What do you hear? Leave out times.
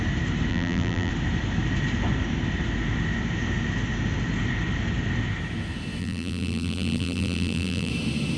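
Jet airliner's engines running steadily on the ground.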